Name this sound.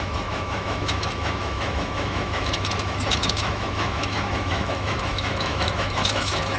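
chain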